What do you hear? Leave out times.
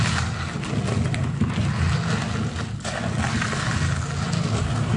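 Meat grinder running, its auger crushing crumbly Şirinkos snack and pressing it out through the holes of the cutting plate.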